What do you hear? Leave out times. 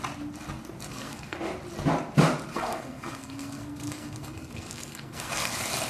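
A plastic food glove crinkling and rice being squashed as rice mixed with crunchy pork cartilage is pressed into balls in a pan, with crunchy chewing. A few louder clicks and knocks stand out.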